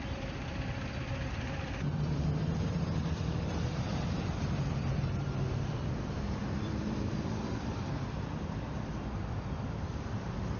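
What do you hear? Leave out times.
Steady city traffic: buses and cars running along a busy avenue.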